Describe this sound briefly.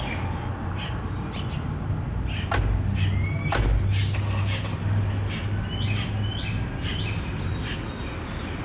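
Car doors opening and shutting, with about five sharp thuds spread over the stretch, over a car engine running steadily.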